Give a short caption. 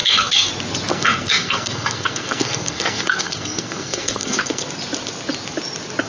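A string of short, high-pitched animal squeaks and squeals, many in quick succession.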